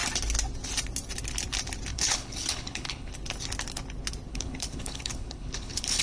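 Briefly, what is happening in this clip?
Foil wrapper of a Magic: The Gathering booster pack being torn open and crinkled by hand.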